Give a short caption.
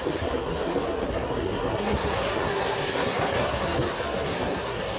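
Rough surf breaking and washing up a sandy beach, a steady rushing noise, with wind buffeting the microphone.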